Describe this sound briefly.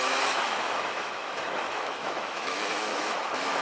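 Dirt bike engine accelerating along a trail, its pitch climbing in several runs as it revs up through the gears, under a loud rushing of wind on the microphone.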